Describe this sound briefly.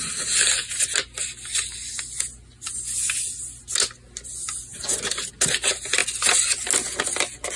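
Paper being handled: a grid-paper strip folded, creased and rubbed with a wooden-handled ink tool, giving short bursts of crinkling and scraping rustles.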